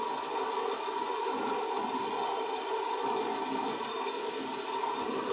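Gas brazing torch burning with a steady hiss while heating a copper joint on a refrigerator compressor line. The flame is weak from a low gas supply.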